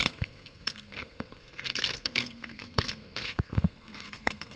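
Footsteps of sandals slapping on a wet paved road at an uneven walking pace, with scattered sharp clicks and a few short rustles.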